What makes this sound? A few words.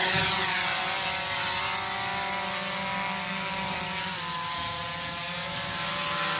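quadcopter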